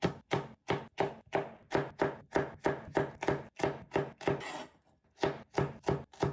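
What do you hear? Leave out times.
Kitchen knife slicing bell peppers into strips on a plastic cutting board.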